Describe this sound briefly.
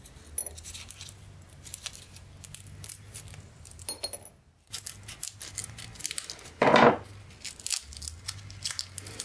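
Dry seed pods crackling and rustling as they are handled and broken open by hand, with seeds clicking into a small ceramic bowl.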